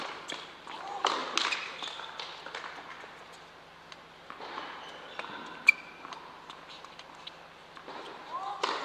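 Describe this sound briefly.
Tennis ball struck by racquets and bouncing on an indoor hard court during a rally.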